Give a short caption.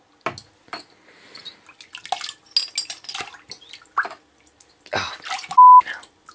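Glass beer bottles dunked and turned in a plastic tub of sterilising solution: water sloshing, with knocks and clinks of glass against the tub.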